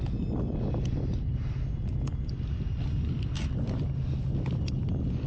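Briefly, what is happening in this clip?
Wind buffeting the camera microphone with a steady low rumble, over irregular knocks and rustles of hands handling a large fluke caught up in a mesh landing net and working at the tangled jig and line.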